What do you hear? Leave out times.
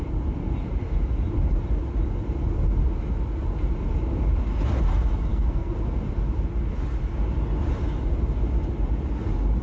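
Steady low road and engine noise inside a moving car's cabin, with a few faint knocks now and then and a brief small squeak late on.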